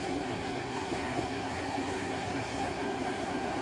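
Amphibious long-reach excavator running steadily as it drives on its pontoon tracks through the water, a constant engine hum under a steady mechanical rumble.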